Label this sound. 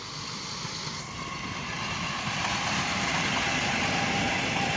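train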